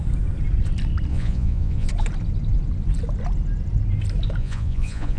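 Small waves lapping and sloshing against the hull of a bass boat, in short irregular splashes over a steady low rumble.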